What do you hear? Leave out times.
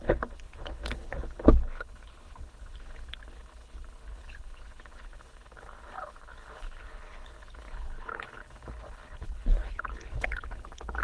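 Pool water heard through a GoPro's waterproof housing while it is submerged: a muffled low rumble with scattered clicks and bubbling.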